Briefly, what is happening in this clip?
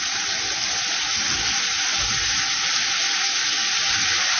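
Butter and rapeseed oil sizzling in a frying pan, a steady hiss.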